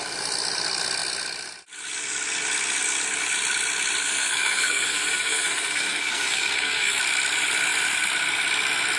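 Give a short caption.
Diesel tractor engines working in the field, heard in several short clips one after another: a New Holland pulling a harrow, a red tractor towing a slurry tanker, and a New Holland towing a slurry tanker.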